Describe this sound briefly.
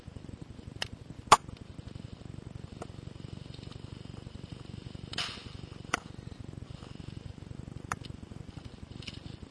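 Scattered sharp snaps of airsoft guns firing single shots, about six in all.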